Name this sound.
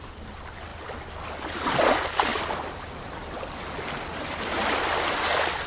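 ocean waves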